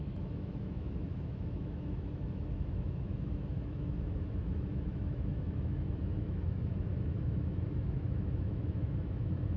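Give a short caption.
Automatic tunnel car wash heard from inside the car: a steady rumble of water jets and rotating brushes working over the car, with a constant machinery hum.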